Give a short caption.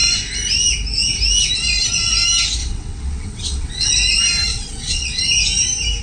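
Several birds calling almost without pause: clusters of rapid, high chirping notes, one after another with short gaps, mixed with some harsher squawks.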